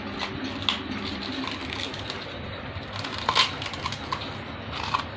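Labrador chewing and tearing dry husks, giving irregular crackles and snaps, with the sharpest cluster a little past halfway, over a steady low hum.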